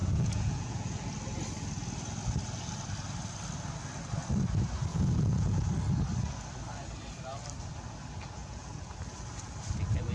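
Low rumbling wind and handling noise on a hand-held camera's microphone while it is carried at a walk, louder about halfway through, with a faint brief pitched call near the end.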